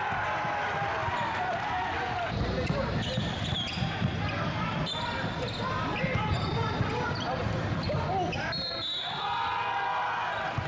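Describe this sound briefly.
Live sound of a basketball game in a gym: the ball bouncing on the hardwood court among players' and spectators' indistinct voices, echoing in a large hall.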